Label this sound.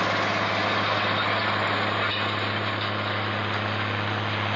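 tractor engine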